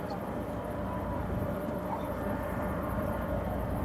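Steady machinery hum and low rumble from a Disney cruise ship passing close by, with one constant mid-pitched tone running through it; the rumble grows a little near the end.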